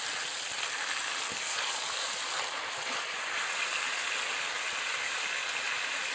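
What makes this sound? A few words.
frying bacon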